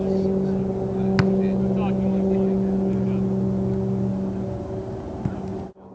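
A steady low mechanical hum like a running motor, easing off slightly toward the end, with a sharp click about one and a half seconds in.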